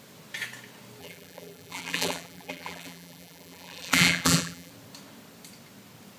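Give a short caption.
Small clicks and taps as eggshells and a fresh egg are handled over plastic bowls.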